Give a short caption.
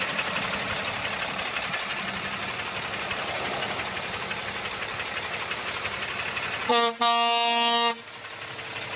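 Kenworth utility truck's diesel engine idling steadily with a low throb.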